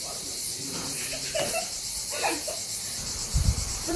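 A dense chorus of crickets chirping in a fast, unbroken pulse, loud enough to cover the voices nearby.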